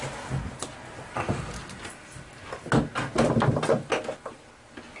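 Plastic cut-in outlet box being fitted into a drywall cutout: a few scattered knocks and clicks of plastic against the wallboard, the loudest about three seconds in, with a quick run of them shortly after, then the sound stops abruptly near the end.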